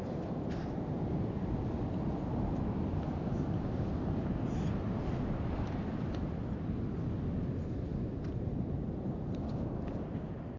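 Wind buffeting the microphone, a steady low rumble with a few faint clicks; it cuts off abruptly near the end.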